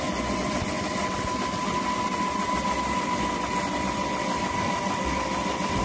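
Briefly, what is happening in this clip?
A small engine-driven grain grinding mill runs steadily while it grinds dried corn kernels, with a steady whine over the machine noise.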